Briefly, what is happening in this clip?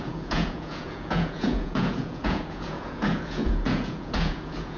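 Burpees on a tiled floor: sneakers and hands thudding and slapping on the tile as the body drops to a plank, kicks back in and jumps.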